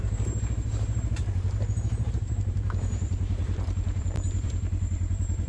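Polaris RZR 900 side-by-side's twin-cylinder engine running at low speed as it crawls over a rocky dirt trail, a steady low pulsing rumble with a few faint clicks.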